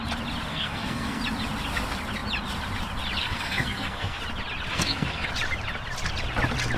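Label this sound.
chicken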